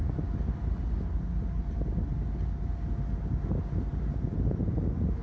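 Harbour tugboat's diesel engines running with a steady low rumble and a faint steady whine as its propellers churn the water alongside the quay. Wind is buffeting the microphone.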